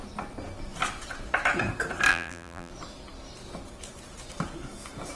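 Light metal clicks and clinks as the outer wheel bearing is worked by hand into a greased front wheel hub, busiest in the first couple of seconds, then sparser.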